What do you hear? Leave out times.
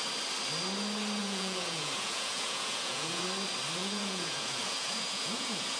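Craftsman 2 hp router running steadily with a high whine as a 1/16-inch tapered ball-nose bit profiles letters in cedar.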